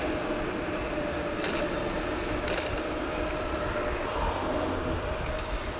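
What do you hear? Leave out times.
An e-bike's 750 W geared rear hub motor running at speed, a steady whine that drifts slightly in pitch, under wind rush on the chest-mounted camera's microphone and tyre rumble on the asphalt.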